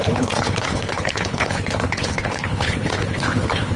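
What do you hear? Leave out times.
A steady low engine-like hum runs throughout.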